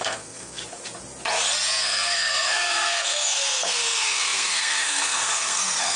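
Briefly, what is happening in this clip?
Metal tools on hot iron: scattered clicks and clanks as a red-hot rod is worked in a bending jig.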